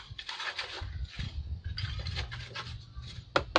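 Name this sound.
rooster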